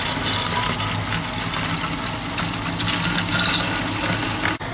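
Coolant pouring in a steady stream from a plastic jug into the filler neck of a BMW M62 V8's coolant expansion tank, refilling a cooling system that had been drained nearly dry. The pouring sound cuts off abruptly near the end.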